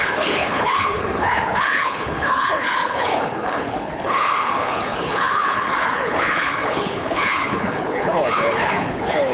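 A girls' cheer squad shouting a cheer while the crowd yells and cheers.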